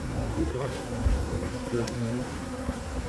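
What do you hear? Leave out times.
Honeybee colony buzzing in a steady, dense hum around its opened nest in a brick wall cavity, during a cut-out. A few light clicks from handling are heard now and then.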